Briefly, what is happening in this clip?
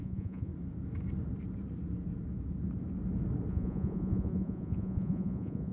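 A car ferry's engines rumbling steadily as the ferry comes in to dock, with a few faint clicks and rattles on top.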